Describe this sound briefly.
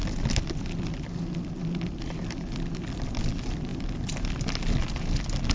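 Mountain bike riding over a rough dirt-and-gravel trail: a loud, steady low rumble of tyres and the shaking camera mount, with many small clicks and rattles from the bike and loose stones.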